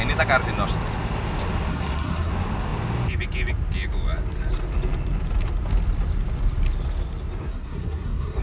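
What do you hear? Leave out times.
Turbocharged BMW M50 straight-six in an E30, heard from inside the cabin: its note falls slowly as the revs come down.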